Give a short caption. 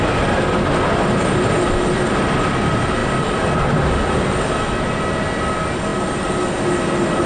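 Jet engines of a Boeing 777-300ER (GE90-115B turbofans) at takeoff thrust.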